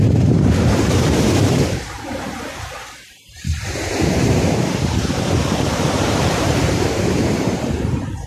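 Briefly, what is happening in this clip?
Small sea waves breaking and washing up a sandy shore, with wind blowing across the microphone.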